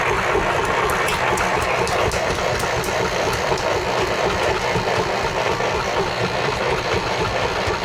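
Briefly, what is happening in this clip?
KitchenAid Classic stand mixer running steadily with its wire whip, beating butter and agave in a stainless steel bowl.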